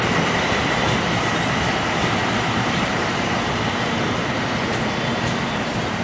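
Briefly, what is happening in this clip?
NJ Transit bi-level commuter train pulling out of the station, its cars giving a steady rumble over the rails.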